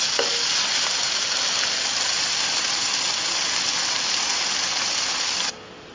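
Chicken livers, basil and chillies sizzling in a frying pan over a gas flame: a steady hiss with a single click about half a second in. It cuts off suddenly about five and a half seconds in, leaving a faint steady hum.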